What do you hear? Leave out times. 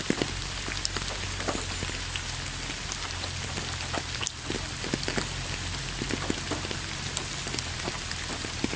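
Steady rain falling, with many separate drops ticking through a constant hiss.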